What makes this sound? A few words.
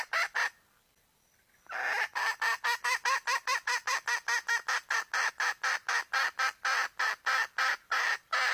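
junglefowl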